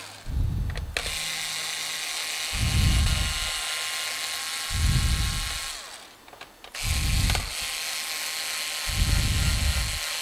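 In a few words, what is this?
electric screwdriver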